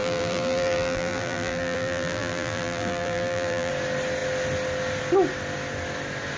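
APR electric jet cleaner (high-pressure washer) running steadily: a constant motor and pump tone over the hiss of the water jet. A short, sharp sound cuts in about five seconds in.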